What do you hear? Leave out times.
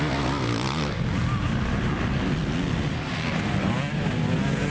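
Dirt bike engines running and revving up and down as motocross bikes ride a dirt track.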